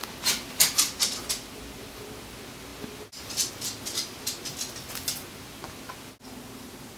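Light clicks and scratches from close-up handling while painting a fingernail with a nail-polish brush, in two short flurries over a faint room hum.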